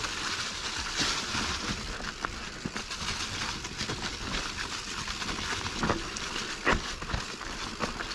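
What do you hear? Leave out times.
Specialized Stumpjumper Evo Alloy mountain bike descending fast over a leaf-covered dirt trail: tyres rolling through dry leaves, wind rushing over the mic, and frequent clicks and knocks as the bike rattles over bumps.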